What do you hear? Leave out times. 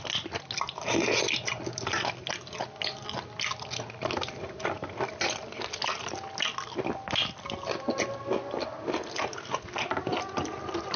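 Close-miked wet chewing and lip-smacking of a person eating soaked rice and curry by hand, with irregular clicks and occasional crunches.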